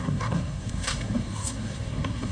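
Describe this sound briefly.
Irregular small clicks and scrapes of a screwdriver turning out the screws of a laptop's bottom case, with the odd light knock of hands on the case, over a steady low hum.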